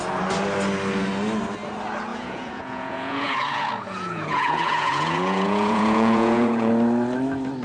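Engine of a BMW drift car revving hard. It drops in pitch about halfway through and then climbs again, while the tyres squeal as the car slides sideways through a corner.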